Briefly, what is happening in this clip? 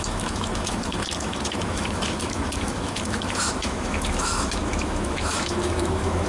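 Maltese dog chewing a dog chew, with a run of small, irregular crunches and clicks.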